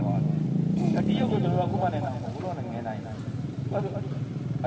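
A man's voice speaking continuously into a microphone and carried over horn loudspeakers.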